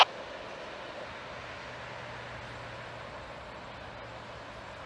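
Steady distant rumble of a Norfolk Southern mixed freight train running away down the line. Just after the start comes one short, sharp burst of noise from a scanner radio, ending the defect detector's automated 'no defects' transmission.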